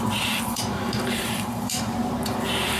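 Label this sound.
razor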